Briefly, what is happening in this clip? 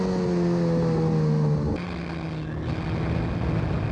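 Ariel Atom's engine heard onboard under hard driving: the revs climb and drop repeatedly as it pulls through the gears, with brief dips at the shifts.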